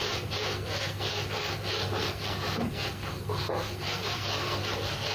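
A whiteboard eraser rubbed quickly back and forth across a whiteboard, a faint scratchy swish about three to four strokes a second, with two brief knocks a little after the middle.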